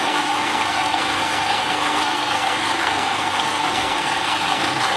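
Milling machine running with an end mill taking a spring cut along a bronze wear strip: a second pass at the same setting to clean off what the cutter's deflection left. Steady cutting noise with a continuous whine underneath, cutting off suddenly near the end.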